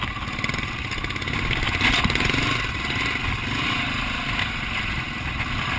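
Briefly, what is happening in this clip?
Dirt bike engine running at a low, steady trail pace over loose rock, with a few louder knocks and clatters along the way.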